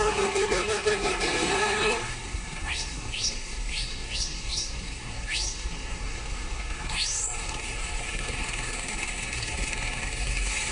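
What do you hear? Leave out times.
Buses' diesel engines rumbling as they pull slowly past.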